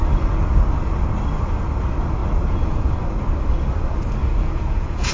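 Steady low rumble of a car driving on a wet highway, its engine and tyre noise heard from inside the cabin. A brief hiss near the end.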